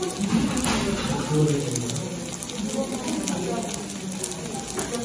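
Fried rice topped with cheese sizzling in a hot pan on a tabletop burner, with small crackles, under indistinct chatter of voices.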